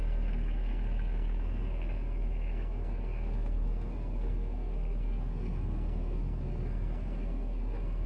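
Self-propelled crop sprayer's four-cylinder Peugeot diesel engine running as the sprayer drives off at low speed, heard from inside the cab as a loud, steady low rumble.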